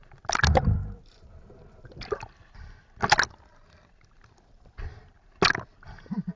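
Seawater splashing and sloshing around a camera held at the surface as it dips in and out of the water: a string of short, irregular splashes over a low watery rumble.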